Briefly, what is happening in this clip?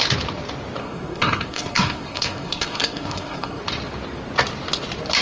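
Cockatiels feeding at a plastic seed trough: faint, irregular sharp clicks of beaks cracking and husking seeds, sometimes in quick little runs.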